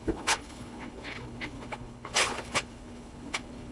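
Sculpting tool scratching and scraping on modeling clay in short, irregular strokes, the longest about two seconds in.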